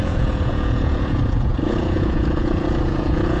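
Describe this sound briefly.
KTM 350 EXC-F's single-cylinder four-stroke engine running under way, its note rising and falling with the throttle over a heavy low rumble.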